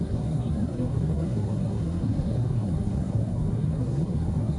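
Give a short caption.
A car driving at a steady speed, heard from inside the cabin: an even low rumble of engine and tyres on the road.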